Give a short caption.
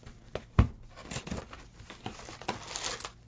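Foil wrappers of 2018 Donruss Football trading-card packs crinkling in irregular crackles as the packs are handled and stacked by hand.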